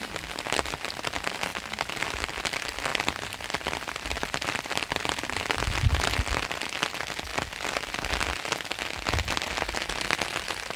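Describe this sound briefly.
Steady rain falling: a dense, even patter of many small drops.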